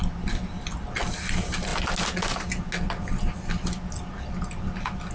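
Crunching of kettle-cooked sweet potato chips being chewed: irregular crisp crackles, thickest about one and a half seconds in.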